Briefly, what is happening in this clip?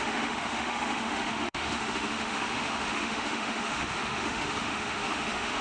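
Small engine of a mini tractor running steadily, with two momentary dropouts where the sound cuts out.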